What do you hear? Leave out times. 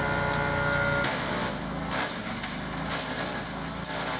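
Zakandra tracked wood chipper running at working speed.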